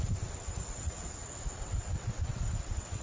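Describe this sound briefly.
Outdoor ambience.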